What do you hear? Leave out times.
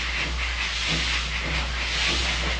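Glover steam logging locomotive approaching slowly.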